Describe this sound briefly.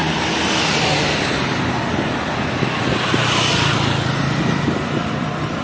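City traffic noise.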